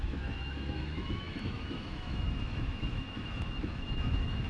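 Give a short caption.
Machinery of the Ultra Heavy-Lift Amphibious Connector (UHAC) tracked amphibious prototype running, a steady high whine over a low rumble.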